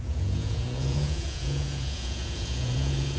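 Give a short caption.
Off-road 4x4 engine revving in repeated surges that rise and fall in pitch while the vehicle is winched through a mud hole.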